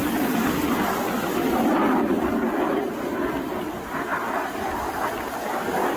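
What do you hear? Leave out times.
Jet engine roar from a delta-wing fighter jet flying low display passes, swelling and fading several times.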